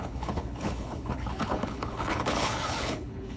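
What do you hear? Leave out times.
Funko Pop cardboard box and its clear plastic insert being handled as the box is opened and the figure slid out: scattered small clicks and taps.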